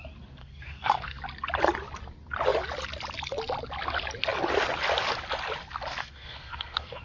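Kayak paddle dipping and splashing in the lake water in several uneven strokes, with water trickling and dripping off the blade.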